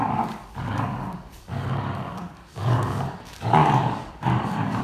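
Great Dane growling in play during tug of war over a plush toy: about seven short growls in a row, one every half second to second.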